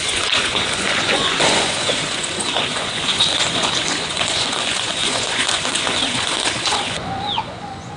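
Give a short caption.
Meat and potatoes sizzling in a cauldron while a metal spoon stirs them.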